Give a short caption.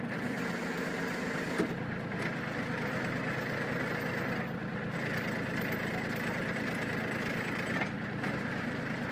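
Small tractor's engine running steadily, driving the hydraulics of a BH6600 backhoe attachment.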